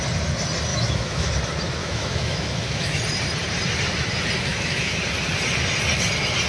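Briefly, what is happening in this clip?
Steady, loud rumbling and rattling of a vehicle in motion.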